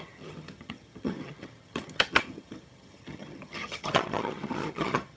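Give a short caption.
Plastic Scalextric track pieces and their clip-on borders being handled and fitted together on a wooden tabletop: scattered clicks and clatters.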